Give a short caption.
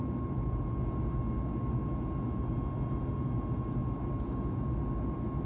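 Boeing 737 MAX 8 cabin noise heard from a window seat beside the engine while climbing out after takeoff: its CFM LEAP-1B turbofan runs in a steady roar with a thin, steady whine on top.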